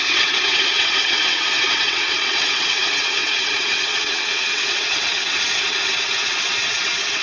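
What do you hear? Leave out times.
Dremel Saw-Max with a tile blade cutting a curved notch in a floor tile: a steady motor whine under a gritty grinding.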